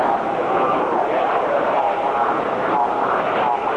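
Gym crowd at a wrestling match: many voices talking and calling out over one another, a steady, loud hubbub.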